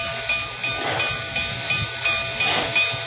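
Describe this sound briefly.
B&O 'Big Six' steam locomotive working a train out of a siding.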